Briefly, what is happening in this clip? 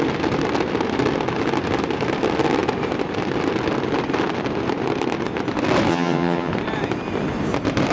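Finale barrage of aerial firework shells, bursting in rapid, overlapping succession into a continuous din of booms and crackle.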